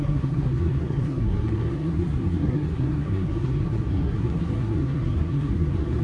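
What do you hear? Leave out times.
Cabin noise of a Boeing 787-8 airliner taxiing, heard from a seat over the wing: a steady low rumble from the engines at idle with two steady hums, one low and one higher.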